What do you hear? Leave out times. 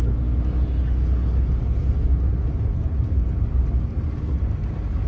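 A car driving, its engine and tyre noise heard from inside the cabin as a steady low rumble.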